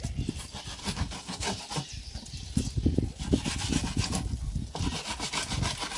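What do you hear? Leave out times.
Knife blade scraping and cutting against a wooden board in quick, irregular rubbing strokes as a fish is filleted and skinned.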